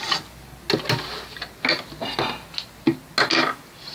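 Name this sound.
sewing machine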